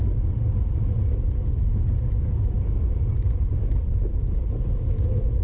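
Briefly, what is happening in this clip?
Wind rushing over a bike-mounted GoPro during a fast road-bike descent: a loud, steady low rumble of wind buffeting the microphone.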